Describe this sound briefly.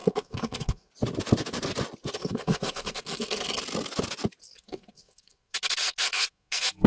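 Hand scrubbing foam cleaner around the inside of a drill press's metal belt cover.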